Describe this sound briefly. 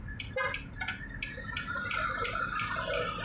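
Car cabin noise as the car slows and stops behind a truck.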